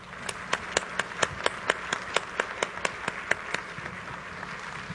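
Audience applauding, with one pair of hands close by clapping loudly and evenly, about four claps a second; the close claps stop about four seconds in while the softer applause carries on.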